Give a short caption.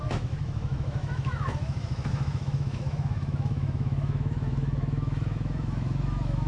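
Outdoor street ambience with background voices and a motor vehicle engine running close by.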